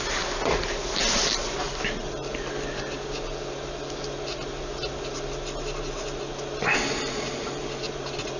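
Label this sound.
swab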